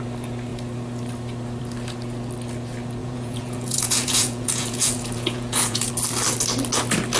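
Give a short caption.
Boiled crawfish being eaten by hand.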